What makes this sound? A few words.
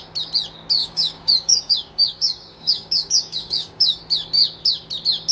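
white-eye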